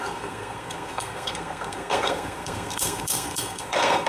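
A spatula stirring and tossing flattened rice (chira pulao) in a frying pan as it fries. It makes scattered light ticks and short scrapes against the pan, with a longer, louder scrape near the end.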